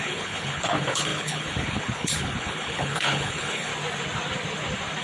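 White cloth being handled and spread out by hand on a sewing table, with several sharp clicks over a steady low hum.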